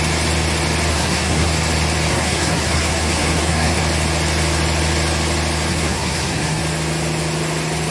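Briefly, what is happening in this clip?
Large log band saw running steadily with a deep, even hum while cutting through a trembesi (rain tree) log.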